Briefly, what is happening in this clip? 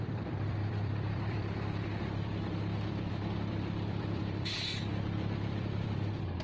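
Diesel truck engine running steadily, heard from inside the cab while driving.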